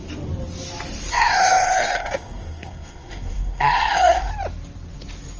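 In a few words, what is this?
parakeet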